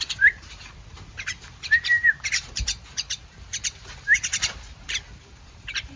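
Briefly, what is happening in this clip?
A young myna calling over and over with short, harsh notes, some ending in a quick rising or arched whistle: begging calls while it is being hand-fed.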